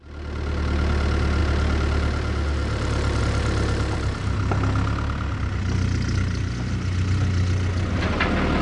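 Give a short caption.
Mini excavator's diesel engine running steadily with a deep hum while its bucket digs into the soil, with a few sharp metallic knocks.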